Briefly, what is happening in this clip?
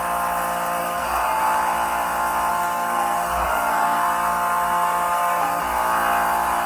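ProtoTRAK RMX bed mill running a CNC program.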